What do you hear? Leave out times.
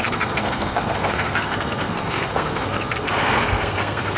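Small white dog panting close to the microphone, mouth open, with a few light clicks and taps scattered through.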